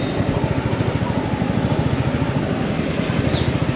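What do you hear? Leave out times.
Royal Enfield Meteor 350's single-cylinder engine running steadily under way, a rapid even beat of firing pulses over road and wind noise.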